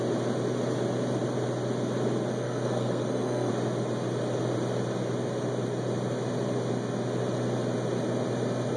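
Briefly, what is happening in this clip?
Cessna 206 single-engine plane's six-cylinder piston engine and propeller droning steadily in flight, heard from inside the cockpit.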